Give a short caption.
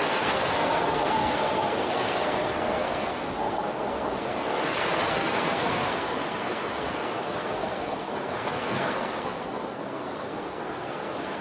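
Tropical windstorm: strong wind rushing through palm fronds, with surf washing on the shore.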